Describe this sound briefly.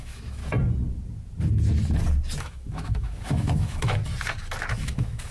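Cardboard boxes being handled and shifted: an irregular run of dull thumps, light knocks and rubbing, starting suddenly.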